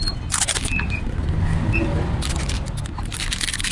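Paper, card and plastic candy wrappers crinkling and rustling as hands handle a handmade gift box. There is one short burst about half a second in, and a longer spell of rustling from about two and a half seconds until shortly before the end.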